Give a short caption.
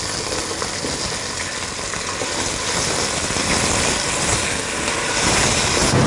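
Diced potatoes, onion and guanciale sizzling in hot oil and rendered pork fat in a stainless steel pot while being stirred with a wooden spoon, a steady frying hiss with a few light knocks of the spoon.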